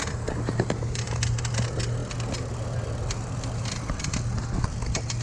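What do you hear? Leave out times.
Bicycle being ridden: a quick, uneven run of small clicks and rattles over a steady low rumble.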